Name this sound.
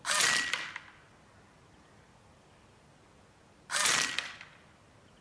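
air rifle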